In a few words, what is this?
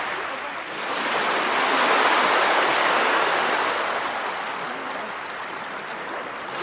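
sea waves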